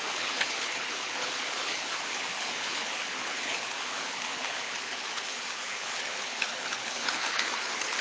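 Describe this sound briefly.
Model train running along the track, its wheels rolling on the rails in a steady rushing hiss, with irregular sharp clicks as it crosses rail joints and turnouts, and a faint motor hum underneath.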